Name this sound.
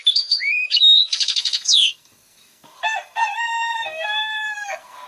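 rooster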